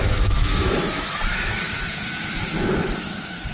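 Insects chirping in an even pulsed rhythm, about three high chirps a second, over a faint outdoor hiss.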